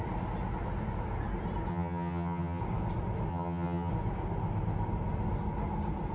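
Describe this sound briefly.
Tyne and Wear Metro Class 994 Metrocar running along the line, heard from inside the car: a steady rumble of wheels on rails with a steady hum and a few faint clicks.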